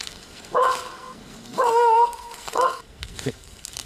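A small dog barking three times, about a second apart, the middle bark drawn out for about half a second.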